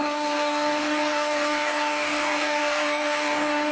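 A female singer holds one long, steady final note into a microphone. Beneath it, a loud wash of hiss-like noise comes in about a quarter second in and grows.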